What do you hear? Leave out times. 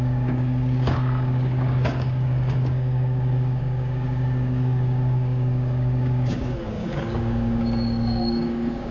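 New Way Mamba rear-loading garbage truck's engine, heard from the hopper.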